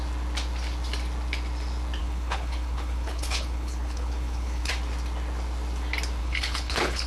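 Classroom room tone: a steady low hum, with small clicks and taps scattered through it that come more often near the end.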